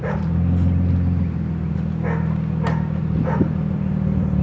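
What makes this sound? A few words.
car engine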